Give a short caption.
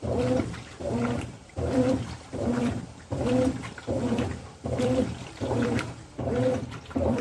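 Consul 13 kg top-load washing machine agitating a queen-size duvet on its duvet cycle.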